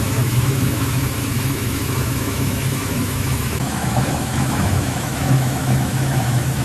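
Bath tap pouring a steady stream into a partly filled bathtub: water running and splashing.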